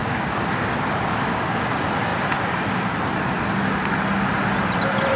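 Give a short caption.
Steady urban road traffic noise.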